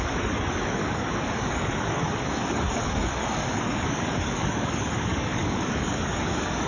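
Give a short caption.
Waterfall and creek rapids: water falling and rushing over rocks in a steady, continuous rush.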